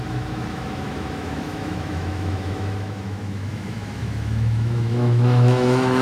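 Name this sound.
motor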